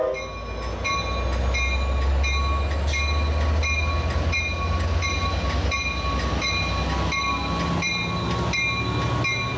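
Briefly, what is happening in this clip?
Amtrak F59PHI diesel locomotive departing.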